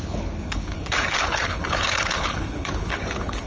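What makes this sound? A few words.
rustling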